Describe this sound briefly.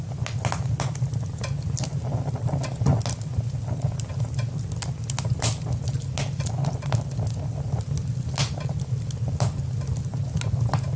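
Wood fire crackling.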